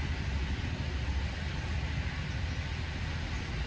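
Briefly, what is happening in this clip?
Steady outdoor background noise: a continuous low rumble with an even hiss over it, unchanging throughout.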